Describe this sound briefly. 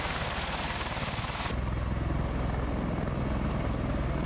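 V-22 Osprey tiltrotor running with its rotors turning in helicopter mode: steady rotor and turboshaft engine noise with a high turbine whine.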